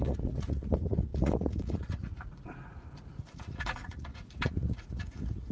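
Socket and extension clicking and knocking on the transmission pan bolts as the last of them are worked loose by hand, in irregular strokes over a low rumble.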